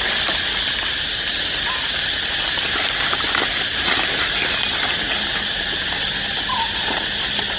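Steady outdoor insect buzz, with a few light clicks and three short, faint chirps spread through it.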